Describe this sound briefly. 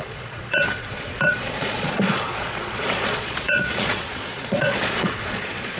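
Wooden spoon stirring chicken stew in a metal pot over a steady sizzle.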